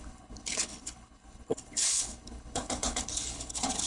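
Dried herbs and spices tipped off a plate into a glass mixing bowl: a few light taps and clicks of the plate against the bowl, and a brief hissing swish about two seconds in as the dry spices slide off.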